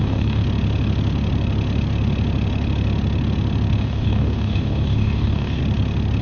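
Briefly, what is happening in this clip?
2007 MCI D4500CL coach's Caterpillar C13 ACERT inline-six diesel idling steadily, heard from inside the coach, with a steady high whine over the low drone.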